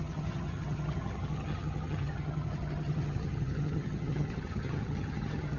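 Tractor engine running steadily, a low rumble with a fast even pulse.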